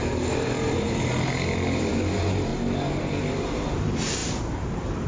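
Steady hum of an industrial sewing machine's motor running. A short, sharp hiss comes about four seconds in.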